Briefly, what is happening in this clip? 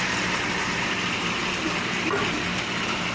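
Pork, chicken and freshly added chopped tomatoes sautéing in a frying pan with a steady sizzle. A wooden spoon knocks and scrapes against the pan several times as the food is stirred.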